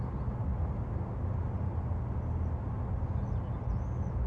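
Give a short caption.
Steady low rumble of city road traffic.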